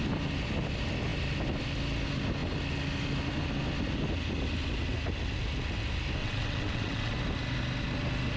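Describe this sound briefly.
A vehicle's engine running steadily, with wind noise on the microphone.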